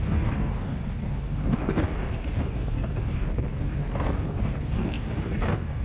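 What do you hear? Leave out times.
Heavy wind noise on the microphone of a rigid inflatable boat running at speed over choppy sea, with the boat's running noise underneath.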